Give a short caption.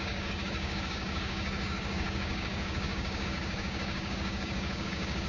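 Sawmill band saw running steadily through a teak log, a constant machine drone with a hiss from the cut and no let-up.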